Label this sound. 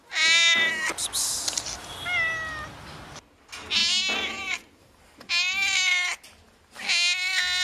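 cat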